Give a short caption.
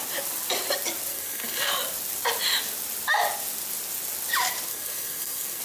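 A person struggling on the ground gives a dozen or so short, irregular gasps and cries, spread out with gaps between them.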